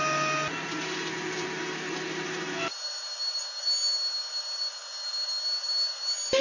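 Electric wood routers running and cutting walnut: a handheld compact router working inside a template, then a table-mounted router trimming the board's edge, each a steady motor whine, with abrupt changes where the clips are cut together. A louder, different sound cuts in near the end.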